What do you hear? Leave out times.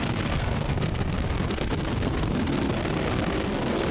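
Abarth 500 race car's turbocharged four-cylinder engine running hard at speed, heard through heavy wind buffeting on an outside-mounted microphone; loud and steady throughout.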